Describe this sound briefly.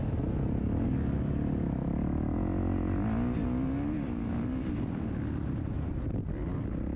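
Kawasaki KX450F four-stroke motocross engine revving, its pitch rising and falling over and over as the bike is ridden round a dirt track, heard close up from the rider's helmet.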